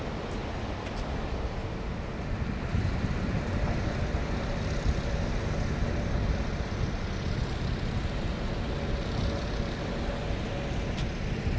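Steady low rumble of a distant engine running, with a faint steady hum over it.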